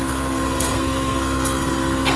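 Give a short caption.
Steady hum of running workshop machinery, several even tones held throughout.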